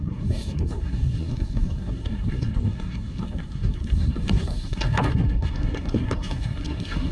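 Wind buffeting the microphone over water slapping against a small boat's hull, with a few short knocks about halfway through.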